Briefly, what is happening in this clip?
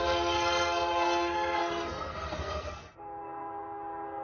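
Canadian Pacific diesel freight locomotive's air horn sounding for a grade crossing.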